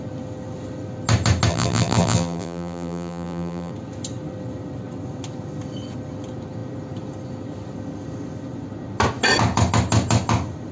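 A spatula knocked rapidly against the rim of a glass mixing bowl to shake off the last of the cake batter: two quick runs of about eight sharp knocks, about a second in and again about nine seconds in.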